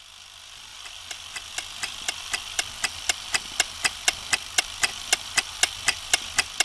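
Rapid, evenly spaced ticking, about four ticks a second, over a soft hiss that fades in. The ticks grow a little louder, then everything cuts off suddenly near the end.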